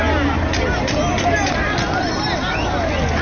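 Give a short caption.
A crowd of many people shouting and talking over one another, with no single voice clear.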